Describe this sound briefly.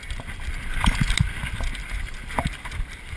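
Mountain bike ridden along a dirt singletrack strewn with dry leaves: a steady rolling hiss from the tyres, with frequent knocks and rattles of the bike over bumps.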